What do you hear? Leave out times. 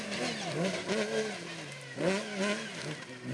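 Rally car engines revving hard. The pitch climbs and falls over and over as they accelerate, change gear and lift off.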